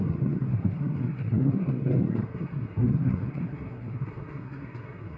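Freight train of open wagons rolling past on the track, a steady low rumble that surges unevenly, partly wind buffeting the microphone.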